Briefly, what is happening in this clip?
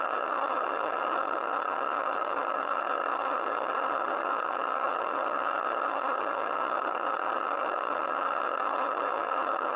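The sound module of a Piko V36 G-scale model diesel locomotive plays a diesel engine idling steadily through the model's speaker.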